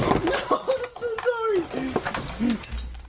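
Crackling and rustling of a plastic bag and cardboard box being handled and pulled at. A drawn-out vocal sound follows from about a half to one and a half seconds in.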